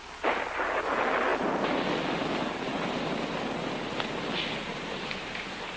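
A crack of thunder over steady rain: a sudden loud crash under half a second in, then a long noisy rumble that slowly fades.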